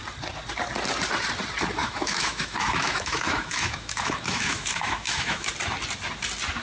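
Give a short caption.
A horse's hooves striking soft sand arena footing in quick, irregular hoofbeats.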